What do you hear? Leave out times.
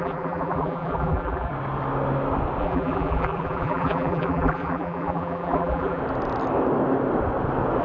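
Shallow surf washing and foaming over a reef flat, a loud steady rush that swells and eases, with a low steady hum beneath it.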